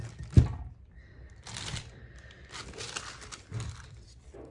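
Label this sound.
plastic sheeting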